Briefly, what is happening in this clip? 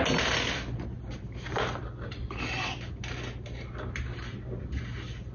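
A clear plastic bag of small parts crinkling as it is handled.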